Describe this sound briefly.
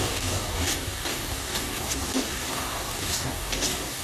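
Hot oil sizzling in a steel pot as balls of Filipino street food deep-fry, with metal tongs stirring them and clicking against the pot.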